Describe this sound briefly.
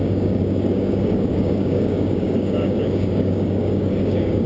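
Steady cockpit drone of a Beechcraft 1900D in cruise flight, heard inside the cockpit: the two Pratt & Whitney PT6A-67D turboprops and their propellers give a dense steady roar with a constant low hum underneath.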